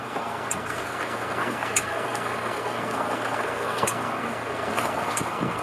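Boat engine idling with a steady low hum under a wash of noise. A few light clicks and knocks come through as the trap buoy and line are hauled up with a boat hook.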